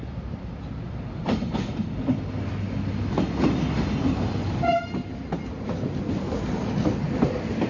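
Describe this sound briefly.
CFR Siemens Desiro diesel multiple unit passing close by, its wheels clicking over the rail joints.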